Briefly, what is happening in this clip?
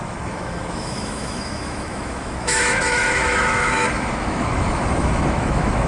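Steady multi-lane highway traffic passing below.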